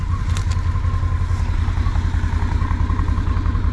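Side-by-side UTV's engine idling with a steady low rumble, and a couple of light clicks about half a second in.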